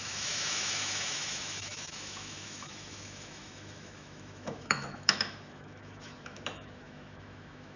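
Hot tempering oil with mustard seeds, cumin and dried red chillies is poured into kadhi and sizzles loudly, a hiss that swells within a second and fades away over the next few seconds. Later comes a handful of sharp knocks as the kadhi is stirred with a wooden spoon.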